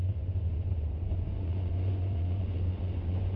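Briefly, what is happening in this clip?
Spec Miata race car's four-cylinder engine running hard under racing load, heard from the onboard camera with wind noise.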